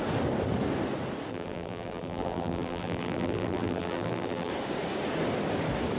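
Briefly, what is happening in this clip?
Ocean surf.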